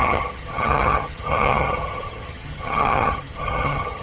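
A person breathing audibly in and out close to a clip-on microphone: a run of faint breaths, about one a second.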